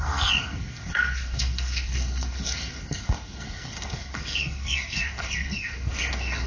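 Small birds chirping, with a quick run of short falling chirps in the second half, over the slow hoof steps of a bull hauling a loaded wooden cart. A single sharp knock about a second in.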